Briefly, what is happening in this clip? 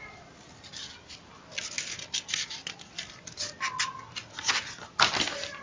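Paper notebook pages being handled and turned.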